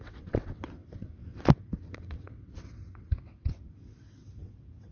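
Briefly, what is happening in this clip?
Irregular soft clicks and brief rustles of handling noise on a handheld recording device.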